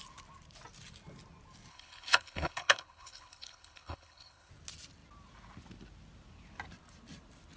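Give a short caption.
Kitchen knife slicing through a root onto a wooden chopping board: irregular sharp knocks, sometimes several in quick succession. Chickens cluck now and then in the background.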